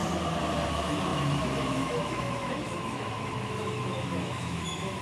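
Sydney Trains Waratah A-set electric train arriving at the platform, its traction motors giving a whine that slowly falls in pitch over a low rumble as it slows.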